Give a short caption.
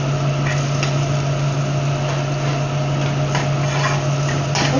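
Diced onion sizzling as it fries in a little vegetable oil in a metal pan, with a metal spoon stirring and scraping against the pan, over a steady low hum.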